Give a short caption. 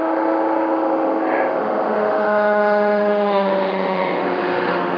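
Engine of a radio-controlled Fokker scale model plane running steadily in flight, its pitch shifting a little as it manoeuvres.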